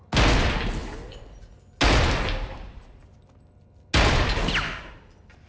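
Three loud bangs about two seconds apart, each trailing off in a long echoing rumble.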